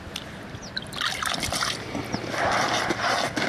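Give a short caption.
Water dripping from cupped hands into a bucket of fishing groundbait.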